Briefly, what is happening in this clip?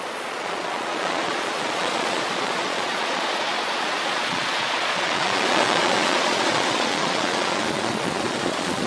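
Pacific Ocean surf breaking and washing up the beach: a continuous rush that swells and eases as each set of waves comes in.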